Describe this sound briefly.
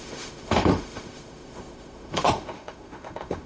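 Cardboard hockey card boxes being handled and set down on a tabletop: about five scattered knocks and thuds.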